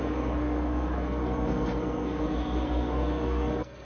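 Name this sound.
engine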